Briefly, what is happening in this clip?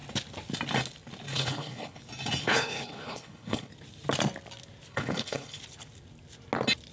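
Broken concrete chunks clinking and knocking against each other as they are levered with a steel pry bar and lifted out by hand: a string of irregular sharp knocks with scraping between them.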